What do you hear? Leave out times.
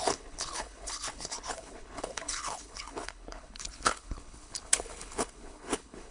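Close-miked crunching and chewing of mouthfuls of soft, snow-like freezer frost.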